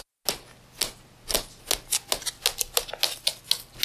pigeon footsteps on parquet floor
Footsteps of a pigeon walking on a parquet floor.
Recording device: Pixel 4 XL
footsteps, walking, step, steps, hardwood, bird, walk, parquet, noise, floor, wood, feet, pigeon